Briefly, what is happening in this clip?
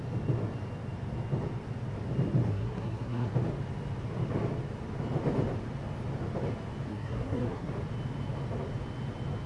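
Interior running sound of a JR West 521-series electric train motor car on the move.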